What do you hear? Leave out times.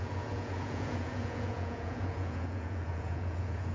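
VIA Rail F40PH-2 diesel locomotive pulling a passenger train away from the station and past, its turbocharged EMD two-stroke V16 engine giving a steady heavy low drone.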